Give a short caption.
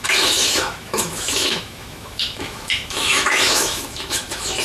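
Close-up eating sounds of a man biting into juicy roasted pineapple.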